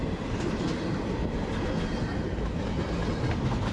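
Empty double-stack intermodal well cars of a freight train rolling past close by: a steady, loud rumble of steel wheels on rail, with scattered clicks from the wheels.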